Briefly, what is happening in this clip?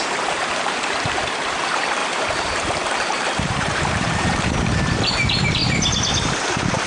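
A shallow forest river flowing over stones, with small birds chirping and trilling above it at intervals.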